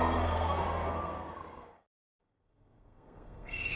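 A soundtrack drone of sustained, steady tones fades out to complete silence about halfway through. Near the end a new sound fades in, with a high, slightly falling whistle-like tone.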